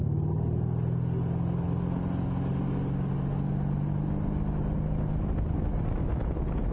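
Tow boat's engine running hard as it pulls a barefoot water skier up. The engine's steady hum gives way about four and a half seconds in to the rush of spray and wind on the microphone.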